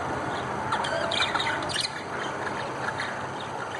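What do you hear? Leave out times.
Caged budgies chirping in many short, irregular calls over a steady background hiss.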